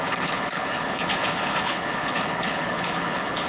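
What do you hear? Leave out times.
Scattered small metal clicks and taps of a screwdriver turning out and driving in the two little screws that hold the metal bracket on a PCI wireless card, with the bracket and card being handled, over a faint steady hum.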